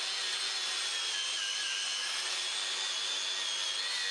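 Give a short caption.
Angle grinder with a wire wheel brushing rust off a steel ball-peen hammer head: a steady high whine whose pitch wavers as the wheel is pressed on and eased off.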